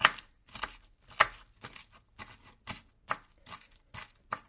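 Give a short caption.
Kitchen knife chopping vegetables on a plastic cutting board.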